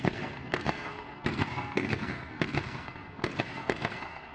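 Feu de joie: ceremonial rifles fired in a rapid rolling ripple, a dense string of sharp cracks several a second with crackling between them, starting suddenly.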